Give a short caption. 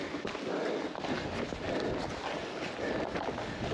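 A mountain biker going up a steep, loose rocky trail: uneven crunching steps and tyre noise on gravel and rock, with scattered clicks and knocks from the bike and hard breathing.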